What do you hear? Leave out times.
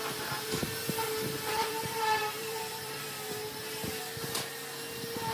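A machine's steady hum holding one pitch, with light scraping clicks from a wooden stick stirring glue in a plastic cup.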